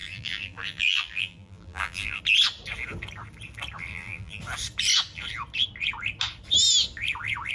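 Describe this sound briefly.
Budgerigar warbling: a long, rapid chatter of short chirps and quick falling notes.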